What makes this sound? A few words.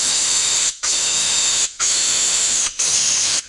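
piglet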